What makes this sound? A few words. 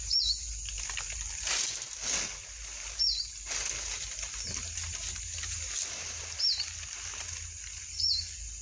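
bird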